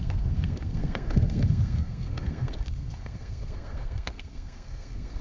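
Wind buffeting the camera microphone as a low rumble, over the rolling of a Yeti SB6 full-suspension mountain bike on a leaf-strewn dirt trail, with scattered sharp clicks and rattles from the bike and tyres.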